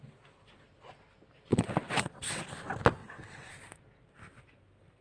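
Handling noise from a phone being picked up and moved: a burst of rustling, scraping and knocks lasting about two seconds, starting a little under two seconds in.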